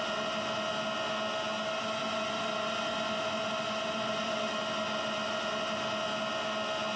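Steady multi-tone hum of a DJI Mini 4 Pro quadcopter's propellers in level flight, with a hiss of rushing noise beneath.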